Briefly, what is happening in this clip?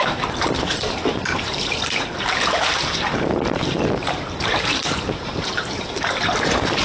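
Water lapping and dripping around pier pilings close to a kayak.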